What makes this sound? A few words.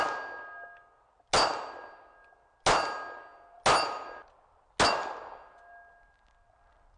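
pistol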